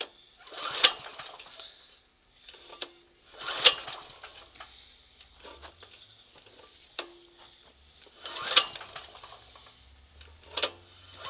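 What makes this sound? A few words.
generator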